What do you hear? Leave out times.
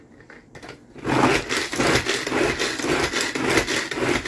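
Tupperware hand chopper chopping onion.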